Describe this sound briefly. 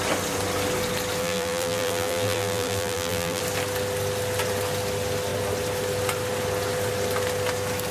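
Hainanese fried rice stir-fried in a wok over a high gas flame: a metal spatula scraping and clanking against the wok over the sizzle of frying, with a steady hum underneath.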